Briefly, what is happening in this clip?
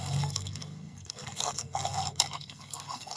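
Gritty scraping and crunching of dry soil as a plastic toy backhoe loader's bucket is pushed through it and tipped into a toy tractor trolley.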